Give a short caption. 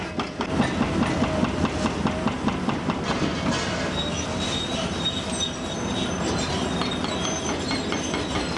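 Liebherr R954C demolition excavator's jaw attachment crunching reinforced concrete and steel rebar, with rhythmic metallic clattering and thin squeals of metal over the running machine.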